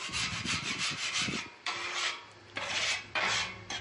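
A hand griddle scraper rasping across the steel cooktop of a Blackstone griddle, pushing bacon grease along. There is one long stroke, then two shorter ones near the end.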